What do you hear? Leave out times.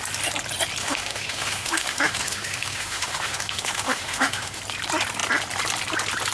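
Mute swans and their cygnets dabbling at grain in and around a floating food ring: a steady, busy wet clicking and slurping of many bills working the water surface, with a few louder single clicks.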